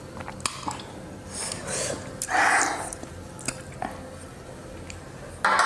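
Slurping Maggi noodle soup straight from a stainless-steel bowl, loudest about two and a half seconds in, with light clinks of the steel bowl and spoon scattered throughout.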